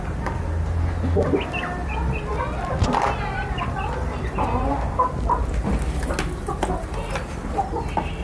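Young chickens giving short, scattered clucks and calls, with one louder call a little after two and a half seconds in.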